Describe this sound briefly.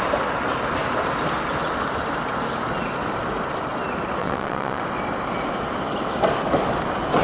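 Street traffic running steadily.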